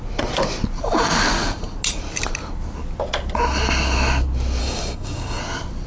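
Close handling noise: rustling and breathy hiss picked up by a clip-on microphone as a man moves at a workbench, with a few light clicks and knocks from things being handled, the sharpest about one and a half seconds in.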